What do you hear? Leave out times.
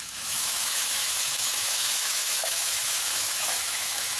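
Grated raw mango dropped into hot oil and tempering in a kadai, sizzling.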